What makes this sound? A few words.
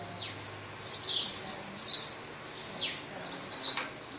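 bird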